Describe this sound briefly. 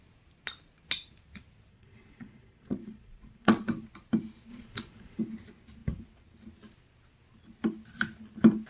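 Soft, irregular metallic clicks and clinks of a two-stroke snowmobile piston, its wrist pin, circlips and small hand tools being handled and fitted onto the connecting rod.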